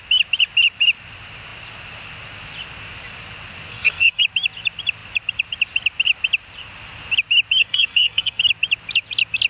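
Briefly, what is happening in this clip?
Osprey calling.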